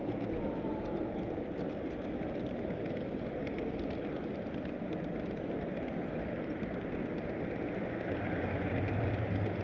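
Steady rolling rumble of a large-scale model train's wheels on its track, heard from a camera riding on the train, over the background noise of a busy hall.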